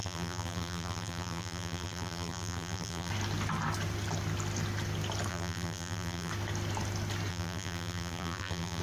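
Stingray-fish curry simmering in a pot with faint bubbling, as pieces of fish are dropped in by hand with a few soft plops, the clearest about three and a half seconds in, over a low steady hum.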